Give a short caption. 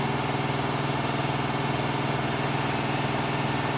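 Twelve-head Richpeace flat embroidery machine stitching at speed: a steady, rapid, even needle chatter from all the heads over a machine hum.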